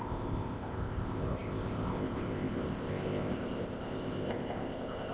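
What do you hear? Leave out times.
New York City Subway train pulling into an elevated station, the rumble of its wheels on the rails growing a little louder as it nears.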